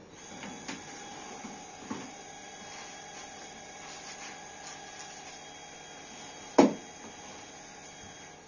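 Metal baking tray sliding into a countertop electric oven with light scraping clicks, then the oven's hinged glass door knocking shut about six and a half seconds in. A steady hum runs underneath.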